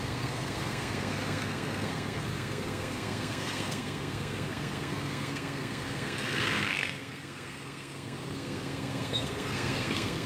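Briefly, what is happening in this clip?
Bus engine running with road and tyre noise heard from inside the cabin at highway speed.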